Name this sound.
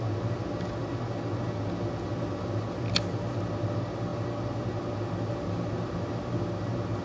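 hum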